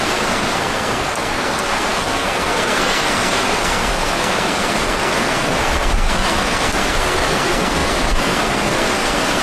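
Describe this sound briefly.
Strong wind blowing steadily through the trees.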